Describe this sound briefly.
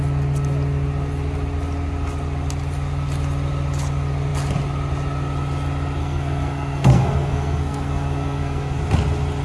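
Rear-loader garbage truck's diesel engine running steadily.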